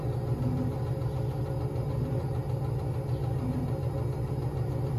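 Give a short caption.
Samsung front-load washing machine running in its main wash: a steady low motor hum.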